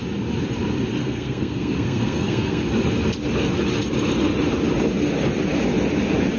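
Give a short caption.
A diesel-hauled passenger train running close past on the adjacent track. It rumbles, and its wheels clatter on the rails.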